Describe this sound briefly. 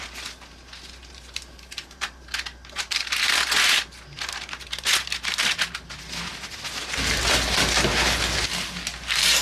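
Intermittent rustling and crinkling of paper and foil as raw bacon slices are peeled off their paper wrapping and laid on a foil-lined sheet pan.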